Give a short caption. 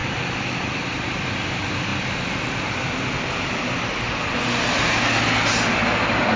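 Road traffic driving past.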